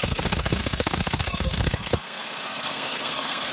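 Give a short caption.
Homemade six-cylinder, two-plate compressed-air engine run on two of its cylinders.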